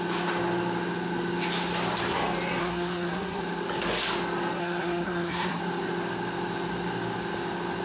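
A steady low hum runs throughout, with a few faint scuffs and taps of a Labrador's feet moving on a tiled floor; the clearest tap comes about four seconds in.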